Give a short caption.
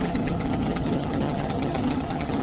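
KTM two-stroke dirt bike engine running steadily at low revs, its pitch staying fairly even throughout.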